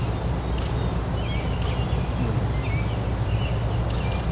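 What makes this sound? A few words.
bird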